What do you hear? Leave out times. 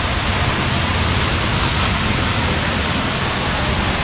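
Steady rushing noise of a waterfall and its rocky stream, even throughout, with a low rumble underneath.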